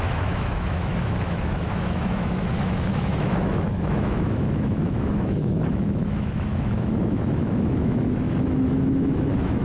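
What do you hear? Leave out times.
Motorcycle engine running at road speed under heavy wind noise on the microphone.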